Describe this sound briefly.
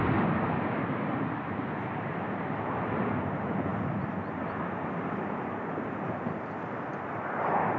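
Four jet engines of a Boeing 747-400 freighter at takeoff power as it lifts off and climbs away.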